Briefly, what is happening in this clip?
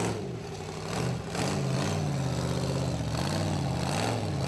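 Rock bouncer buggy's engine revving in repeated surges as it claws up a rock ledge. The pitch rises and falls throughout, dips briefly.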